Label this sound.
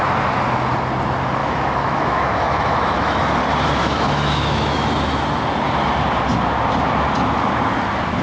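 diesel locomotive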